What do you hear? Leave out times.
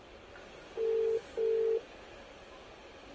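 Ringback tone of an outgoing WhatsApp call, played from a phone's speaker.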